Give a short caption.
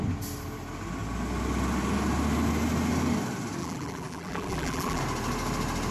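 Iveco side-loading garbage truck's diesel engine running as the truck creeps forward along the kerb.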